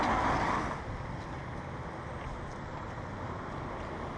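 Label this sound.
road traffic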